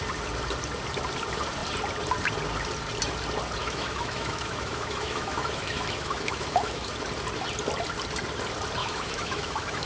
Rhöndorf, Löwenburgstr. - offener Abwasserkanal / open canal
07.05.2009 Rhöndorf, überirdisch geführte Wasserableitung am Strassenrand, vermutlich vom über dem Dorf gelegenen Drachenfels bzw. umliegenden Bergen / open canal at street level, clean water, probably from the Drachenfels and other surrounding mountains